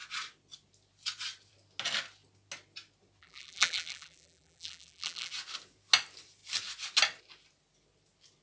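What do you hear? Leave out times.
Chef's knife cutting tomatoes on a plastic cutting board: about fifteen short slicing strokes at irregular spacing, each a quick scrape of the blade through the tomato onto the board. A faint low hum runs underneath.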